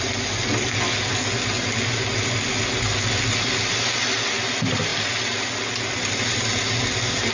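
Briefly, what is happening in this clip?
Buffalo meat and water spinach sizzling as they are stir-fried in a pan, a steady hiss over a constant low hum.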